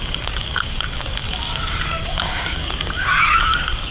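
Outdoor ambience in light rain: a steady high hiss with scattered sharp drop-like ticks, and a few faint bird calls about three seconds in.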